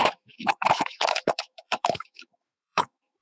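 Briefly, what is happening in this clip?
Irregular rustling, knocking and clicking from a handheld camcorder being handled and swung around, a string of short uneven bursts with brief quiet gaps between them.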